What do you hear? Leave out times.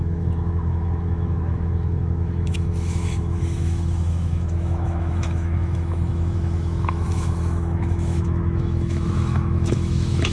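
A steady low mechanical hum.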